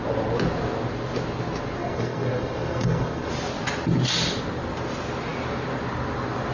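A few small clicks and taps from metal tweezers and fingers handling an opened smartphone on a silicone repair mat. The loudest is a sharp double tap about four seconds in.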